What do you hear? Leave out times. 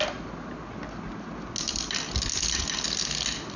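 Plastic clicks and rattling as the scope and scope mount of a toy AUG rifle are handled and adjusted: a few single clicks.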